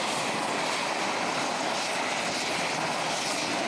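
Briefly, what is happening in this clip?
Turbine helicopter running on the ground with its main rotor turning: a loud, steady rotor and engine noise with a thin high-pitched turbine whine above it.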